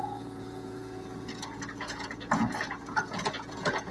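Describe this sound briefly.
Mini excavator running steadily while its bucket scrapes and knocks against soil and stones.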